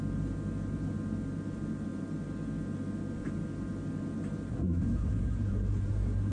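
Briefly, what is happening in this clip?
Steady electrical hum of a stationary Siemens Desiro ML (AM08) electric train with several steady tones, heard from its cab.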